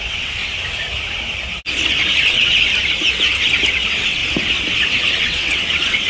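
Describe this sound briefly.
Dense cheeping of a large flock of young chickens, many high peeps overlapping into a constant chatter.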